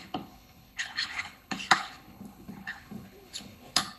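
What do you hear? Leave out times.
Metal spoon stirring a thick marinade in a glass baking dish.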